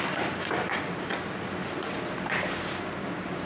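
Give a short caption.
Cardboard takeout box handled and opened on a table, with a series of sharp taps and knocks.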